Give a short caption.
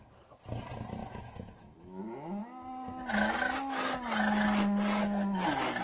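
Sound-designed creature roars layered from real animal calls such as bull, horse, moose and cow. Long bellowing calls rise and fall in pitch.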